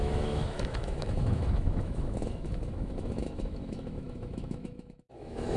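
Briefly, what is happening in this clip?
Yamaha F1ZR's 110 cc two-stroke single-cylinder engine accelerating on the move, its pitch climbing slowly and steadily through a long pull.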